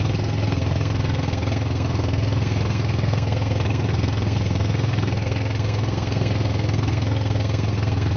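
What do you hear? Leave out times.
Engine of a motorized outrigger boat (bangka) running steadily under way, a constant low drone, with the hiss of water rushing and spraying along the hull and outrigger floats.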